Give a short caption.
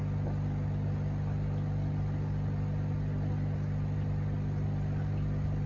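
Aquarium equipment running: a steady low electrical hum, as from an air pump or filter motor, with faint water bubbling over it.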